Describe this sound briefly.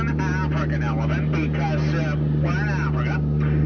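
Steady low engine drone of an open-sided safari truck on the move, with a guide's voice over the truck's loudspeakers running on top of it.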